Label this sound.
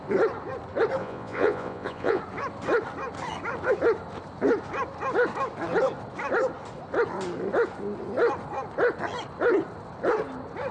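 dog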